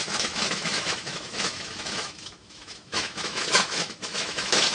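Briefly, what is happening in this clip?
Plastic instant-ramen packets crinkling and tearing as they are handled and opened, in irregular spells of rustling with brief pauses.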